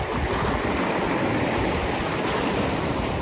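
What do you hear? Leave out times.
Small waves lapping and washing on a beach in a steady wash of water, with wind gusting on the microphone.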